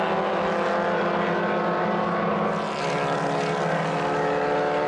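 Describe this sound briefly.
Historic single-seater formula racing cars passing one after another under power, several engine notes overlapping and rising and falling in pitch as they accelerate.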